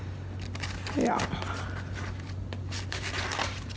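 Light paper rustling and a few sharp clicks, most of them near the end, from handling a glue stick and the pages of a magazine-collage glue book.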